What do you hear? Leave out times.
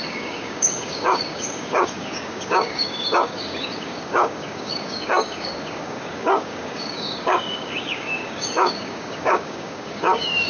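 A dog barking repeatedly.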